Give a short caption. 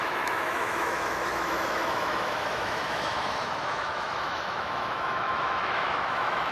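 Steady highway traffic noise from cars and a tractor-trailer on a 6% interstate grade: tyre and engine noise.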